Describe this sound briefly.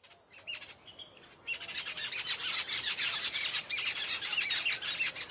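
A group of jungle babblers chattering loudly to each other in harsh, overlapping calls.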